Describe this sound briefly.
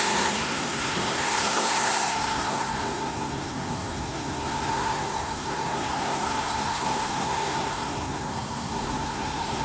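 Automatic CNC wood-turning lathe running, with a steady machine whine.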